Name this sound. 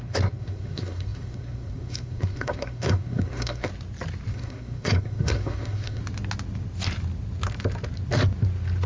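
slime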